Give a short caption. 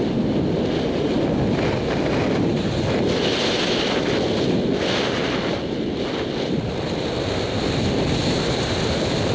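Wind rushing over the microphone in flight under a paragliding miniwing, a steady roar of airflow that swells and eases with the changing airspeed.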